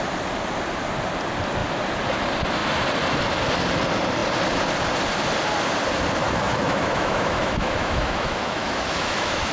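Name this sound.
surf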